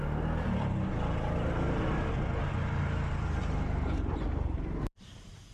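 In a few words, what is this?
engine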